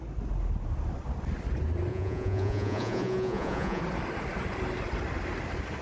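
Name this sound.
car exhaust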